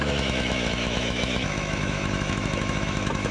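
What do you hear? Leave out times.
Two-stroke gas cut-off saw running at high revs, its engine pitch rising and dipping as the abrasive disc bites into the steel truck frame, with a harsh grinding hiss from the cut.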